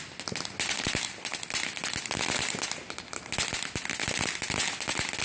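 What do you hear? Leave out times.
Black Cat "Firecracker Barrage" ground firework spraying sparks with a rapid, continuous crackle of small firecracker pops.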